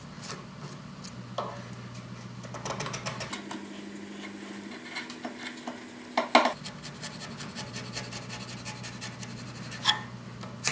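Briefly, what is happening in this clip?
Steel chisel paring and scraping across the grain of a softwood block, cutting a shallow groove: repeated short scraping strokes and small clicks of the edge in the wood.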